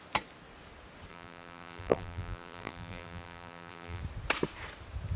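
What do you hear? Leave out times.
A small axe chopping and splitting firewood on a stump.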